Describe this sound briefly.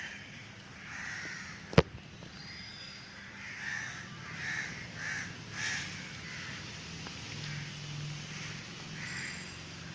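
Crows cawing again and again.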